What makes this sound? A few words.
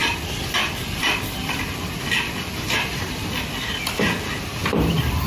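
wood knocks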